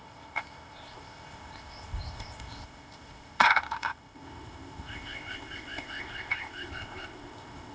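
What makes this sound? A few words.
pan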